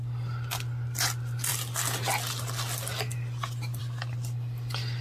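Light clicks and soft rustling of packaging being handled as a small boxed jewelry item is lifted out of a subscription box, over a steady low hum.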